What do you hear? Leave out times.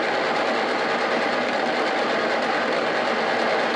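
Bowl-type olive-slitting machine driven by a corded electric drill, running at a steady speed with an even whirring hum, as green olives are fed through it to be slit.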